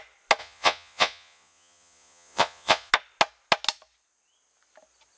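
Knife spine tapped lightly with a wooden baton, driving the blade into a green-wood stick to split it along a notch: four sharp taps about three a second, a pause, then six slightly quicker taps.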